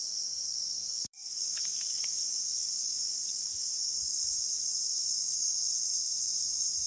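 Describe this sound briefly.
Steady high-pitched insect chorus of the mangrove forest.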